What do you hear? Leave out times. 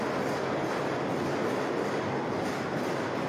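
Scarborough RT train (UTDC ICTS Mark I cars) running along the track.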